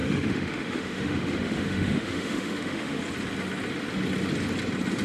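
Single-cylinder diesel engine of a two-wheel walking tractor running steadily as it pulls a loaded trailer across rice stubble, a constant even hum.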